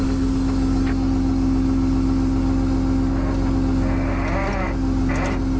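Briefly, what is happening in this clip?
Tow truck engine running with a steady droning hum that grows gradually louder.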